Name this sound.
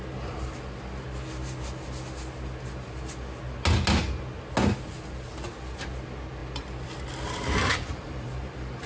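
sand rammer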